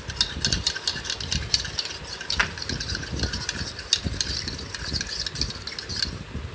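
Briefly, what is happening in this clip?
A single egg being beaten with a spoon in a small bowl: quick, irregular clicks of the spoon against the bowl over the soft swish of the egg.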